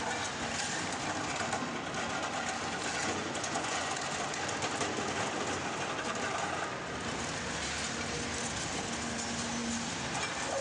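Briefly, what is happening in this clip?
Cat 340SB demolition excavator's diesel engine and hydraulics running under load while its Cat MP 345 multi-processor jaws crush concrete, with continual cracking and crunching of breaking concrete and falling rubble and a hum that comes and goes.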